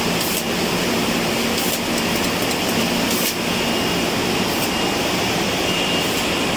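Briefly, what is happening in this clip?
Bottling and case-packing line machinery running: a steady mechanical din with a low hum and scattered light clicks.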